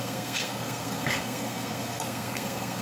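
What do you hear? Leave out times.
Thick tomato-chili sambal gravy with mackerel simmering in a stainless steel pan, a steady bubbling sizzle.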